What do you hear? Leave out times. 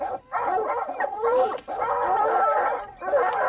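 Several hunting hounds baying together without pause at the foot of a tree: they are barking treed, holding a mountain lion up in the branches. The overlapping voices drop away in brief lulls a few times.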